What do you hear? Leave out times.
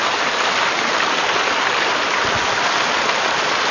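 Small woodland waterfall, swollen by days of heavy rain, rushing over rock ledges.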